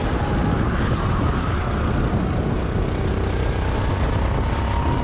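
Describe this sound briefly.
Go-kart engine running hard at speed, its pitch rising and falling through the corners, under a steady rush of wind noise.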